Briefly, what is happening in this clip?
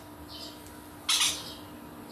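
Green-cheeked conures giving short, sharp squawks at irregular intervals, about a dozen in all, over a steady low hum.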